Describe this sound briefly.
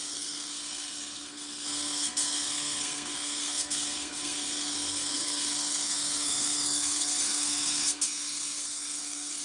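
DeVilbiss GTi Pro spray gun hissing as compressed air at about 30–40 psi atomises blue two-pack base coat in long trigger-held passes.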